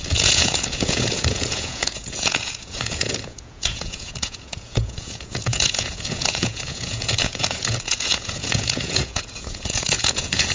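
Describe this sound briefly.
Blocks of plain white gym chalk crushed and crumbled between bare hands.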